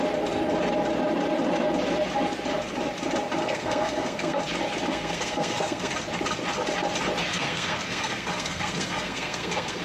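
Tabletop stone wet grinder running with a steady whir as its stone rollers turn in the steel drum, while soaked urad dal is tipped in, giving many small clicks of grains against the drum and stones.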